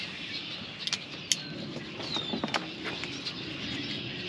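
A few light clicks and handling noise from the radio's cable connector and handheld microphone, over faint outdoor background hiss with a bird calling.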